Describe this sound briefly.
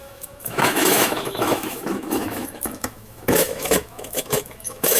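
Small metal jewellery charms jingling and rattling in clear plastic storage tubs as the tubs are handled and pulled from the shelves, with plastic knocking against plastic. The clatter comes in several separate bursts.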